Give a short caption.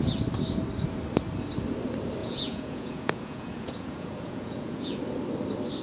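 Small birds chirping in repeated short, high calls over a steady low rumble.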